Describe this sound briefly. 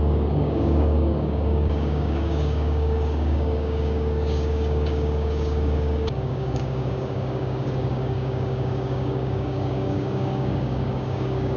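Kubota skid steer's diesel engine running steadily as it pushes straw bedding bales.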